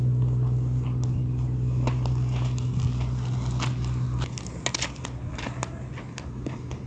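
Crunching and crackling of a loaded metal wheelbarrow and flip-flop footsteps over dry dirt and straw debris, with a cluster of sharper clicks about five seconds in. A steady low hum runs through the first half and cuts off suddenly about four and a half seconds in.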